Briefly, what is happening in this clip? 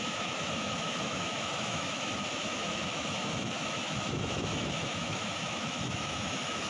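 Steady rushing of a large waterfall plunging into its gorge.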